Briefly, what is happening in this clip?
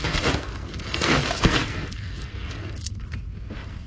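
Handling noise as a grouper is dealt with in a landing net aboard an inflatable boat.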